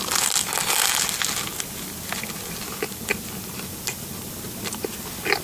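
A person biting into a grill-toasted deli roll: a crisp crunch of the crust about half a second in, then chewing with scattered small crunches.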